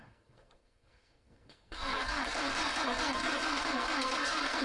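Starter motor cranking the 2000 VW Passat's 1.8-litre turbo four-cylinder, beginning about two seconds in, with a rapid, even rhythm of compression strokes; the engine turns over but does not fire. It is a no-start after a cylinder head and timing belt replacement, and the even cranking sounds like it's got compression.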